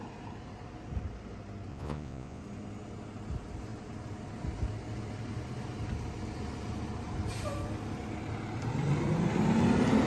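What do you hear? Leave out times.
Rear-loader garbage truck idling.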